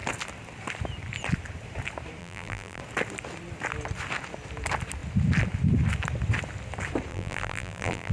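Footsteps crunching on a gravel and dirt path, short irregular steps, with a louder low rumble a little past halfway.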